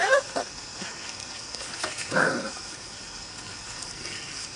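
Labrador puppies yelping as they play-fight: a short rising yelp right at the start and another short yelp about two seconds in.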